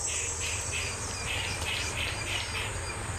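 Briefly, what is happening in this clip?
Steady high-pitched trilling of rainforest insects.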